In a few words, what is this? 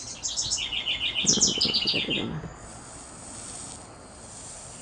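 bird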